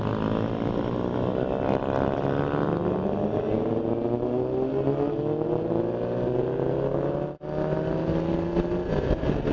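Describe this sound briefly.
A 2003 Honda CBR600 F4i's inline-four engine running under way, with wind and road noise.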